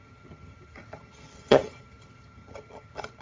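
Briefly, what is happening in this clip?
A cardboard box being handled and slid off a plastic Facebank coin bank.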